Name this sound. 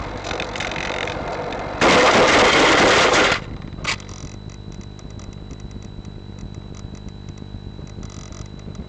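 RC glider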